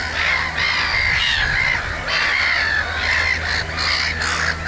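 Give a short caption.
Many gulls calling at once: a dense, unbroken chatter of overlapping harsh calls.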